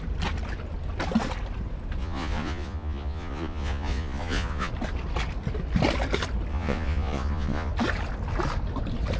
Märkisches Ufer, Mitte, Berlin, Germany - along the river Spree, next day
Sonopoetic paths Berlin
September 2015